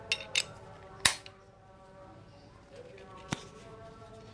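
Sharp metallic clinks of hand tools being handled, four in all, the loudest about a second in, with a faint ring after them.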